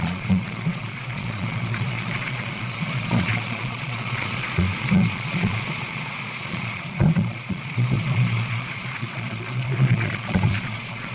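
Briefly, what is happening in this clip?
Water rushing and splashing along the hull of a J/24 sailboat running downwind at about 7 knots, with wind gusting on the microphone in irregular low rumbles.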